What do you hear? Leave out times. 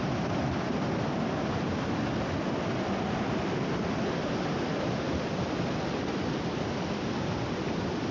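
Fast mountain creek rushing over a rocky bed in whitewater, a steady loud rush of water.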